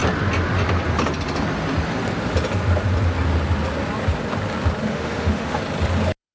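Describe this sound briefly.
Road traffic noise: vehicles running and passing, with a steady low engine hum.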